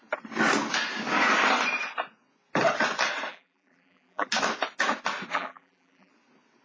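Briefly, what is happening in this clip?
A typewriter carrying case handled on a wooden desk.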